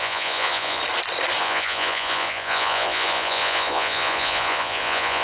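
Close-miked eating of pani puri: crisp fried puri shells crunching and being chewed, a dense, steady crackle of small clicks.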